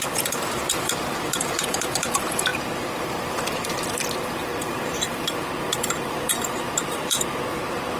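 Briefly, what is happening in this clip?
Stir-fry vegetables and tofu sizzling steadily in a frying pan as the liquid from the greens cooks off.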